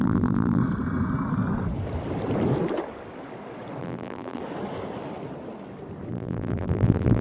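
Water rushing and splashing around a small submersible moving through the waves at the surface, falling to a softer wash about two and a half seconds in.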